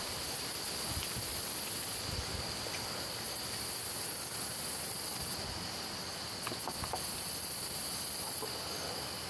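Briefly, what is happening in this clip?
Chorus of field insects.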